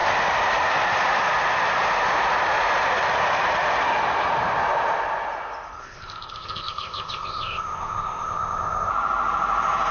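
Loaded grain hopper wagons of a freight train roll past with a steady rush of wheel and rail noise, which fades away about four and a half to five and a half seconds in as the end of the train goes by. A bird chirps briefly. Then a regional passenger multiple unit approaches, and its steady whine and rolling noise grow louder toward the end.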